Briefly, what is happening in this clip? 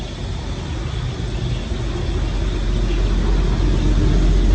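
Crimped dumplings deep-frying in a pot of oil.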